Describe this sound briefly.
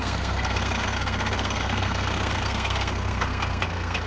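Farm tractor's diesel engine idling steadily.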